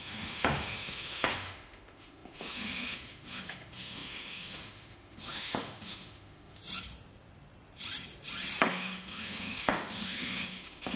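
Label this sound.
RC car motor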